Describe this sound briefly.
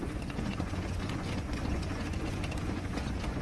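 Rain falling steadily on a glass window pane: a constant wash of noise with a low rumble underneath and many small ticks of drops striking the glass.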